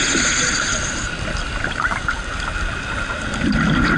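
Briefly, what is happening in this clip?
Scuba diver breathing through a regulator underwater.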